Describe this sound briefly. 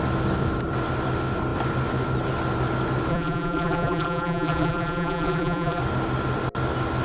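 A steady mechanical hum with a constant low drone and a faint steady whine.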